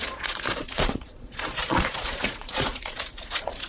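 Packaging on a three-pack of folders crinkling and tearing as it is opened by hand, in irregular crackles.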